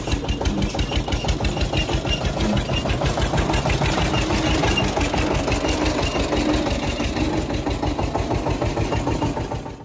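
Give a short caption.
A tractor engine runs steadily with a fast, even chug.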